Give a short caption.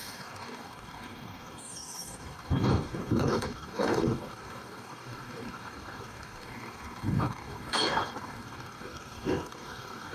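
Automated side-loader garbage truck working at the curb.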